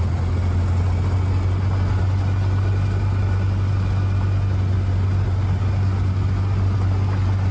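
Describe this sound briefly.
Engine of a Polaris Ranger side-by-side utility vehicle running steadily while it is driven along a woods trail. A loud low drone carries a rough rumble of wind and terrain noise.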